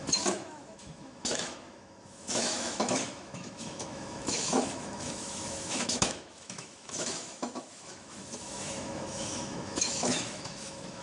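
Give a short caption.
Elastic-banding machine working.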